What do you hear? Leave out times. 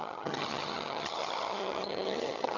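Pelota ball hitting the walls and floor of an indoor court during a rally: a series of sharp cracks at irregular intervals, each echoing around the hall. Short high squeaks of shoes on the court floor and some players' voices come between the hits.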